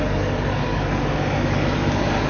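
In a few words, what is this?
vehicle noise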